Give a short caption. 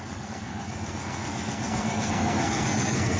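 Twin ALCO diesel locomotives hauling an express train.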